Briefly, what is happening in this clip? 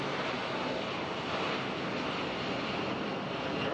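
Jet engines of a climbing Airbus A330 airliner, a loud steady roar.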